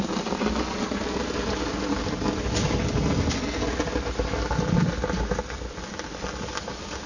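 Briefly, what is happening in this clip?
A steel trowel scraping and tapping on wet cement spread over a brick oven dome, a few short strokes.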